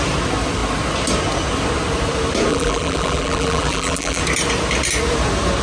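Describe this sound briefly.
Clicks and knocks of a corded rotary hammer being picked up and hung on metal display hooks, its plastic body and cord knocking against the shelf and hooks.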